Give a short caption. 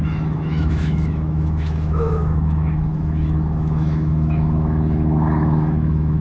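A steady low mechanical hum made of several held pitches.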